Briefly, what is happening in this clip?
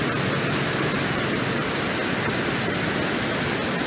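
Steady rushing water of the Panjshir River below the bridge.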